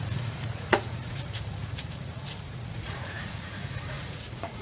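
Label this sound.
wok stirring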